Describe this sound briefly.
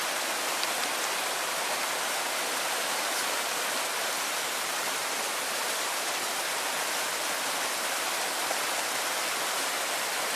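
Small snowmelt creek rushing and splashing over rocks in a steady, loud rush.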